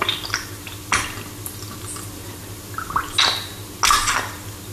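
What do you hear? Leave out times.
Water bubbles plopping in a glass of water.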